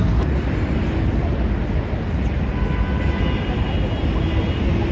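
Street ambience dominated by a steady low traffic rumble. It is louder for the first half-second, as though a vehicle is passing close by, then settles to an even rumble.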